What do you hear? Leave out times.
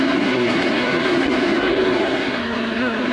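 Model diesel locomotive's DCC sound decoder playing a diesel engine running, steady and loud.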